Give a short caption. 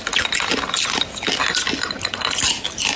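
Hard clear ice being bitten and crunched between the teeth close to the microphone: a rapid run of sharp cracks and crunches.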